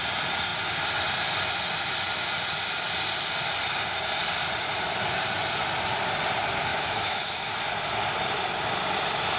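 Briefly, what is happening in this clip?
Eurocopter EC135 trauma helicopter with a fenestron tail rotor running steadily on the ground: an even turbine and rotor rush with a steady high whine, the engines turning before lift-off.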